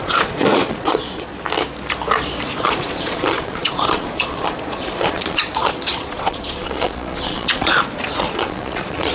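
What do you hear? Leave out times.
A person chewing and biting into food close to the microphone, including raw vegetables, with many irregular sharp crunches and mouth clicks.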